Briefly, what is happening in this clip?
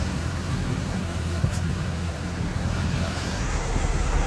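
Heavy diesel engine of earth-moving equipment running steadily.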